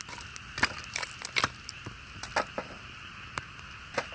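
Campfire of split firewood crackling, with irregular sharp pops and snaps over a steady high hiss.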